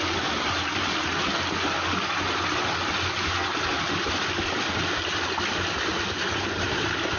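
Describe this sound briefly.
Acetic acid pouring from two plastic jerrycans into a plastic drum of liquid, a steady splashing pour.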